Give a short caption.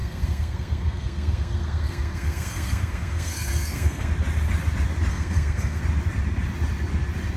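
Covered hopper cars of a freight train rolling past: a steady heavy rumble and rattle of steel wheels on the rails.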